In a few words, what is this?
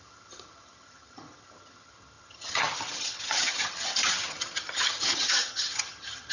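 paper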